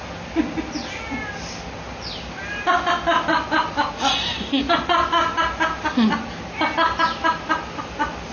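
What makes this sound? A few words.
animal calls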